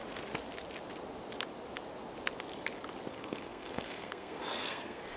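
Scattered small crunches and snaps of snow and twigs, with a longer crunch about four and a half seconds in.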